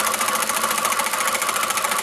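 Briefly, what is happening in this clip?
Industrial straight-stitch sewing machine with a buttonhole attachment running at speed, sewing a buttonhole: a steady, fast, even clatter of needle strokes.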